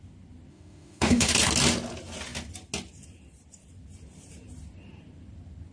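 Grey plastic miniature sprues clattering as they are handled and shifted: a short rattling burst of many small clicks about a second in, then a single click a second later.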